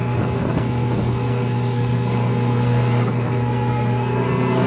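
Motorboat engine running at a steady speed while towing, a steady drone, with wind on the microphone and the rush of the wake.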